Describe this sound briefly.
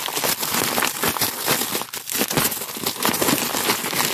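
Bubble wrap and plastic packaging crinkling and crackling as it is handled and folded around small packets, with tape being torn from a handheld dispenser.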